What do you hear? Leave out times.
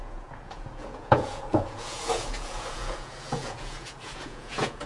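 Glazed ceramic mugs being picked up from a wooden table and handled: a few sharp knocks of pottery on wood.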